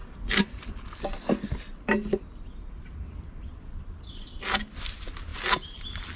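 A square and pencil being handled against the end of a timber fence post while marking cut lines: about six scattered knocks and scrapes with quiet gaps between.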